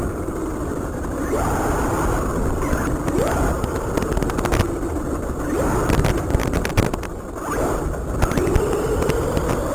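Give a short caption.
Electric RC off-road car driving, its motor and gears whining with a pitch that rises and falls again and again as the throttle is worked, over rough tyre and drivetrain noise.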